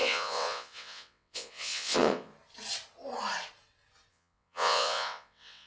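A woman's voice making short wordless gasps and exclamations in several bursts with short pauses between them, the pitch often sliding down.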